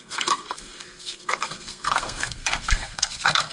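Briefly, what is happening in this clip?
Clicks, knocks and rustling of chrome trim and plastic covers being fitted by hand on a Honda Gold Wing GL1500's front end.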